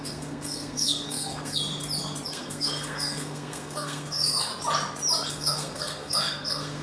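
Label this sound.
scissors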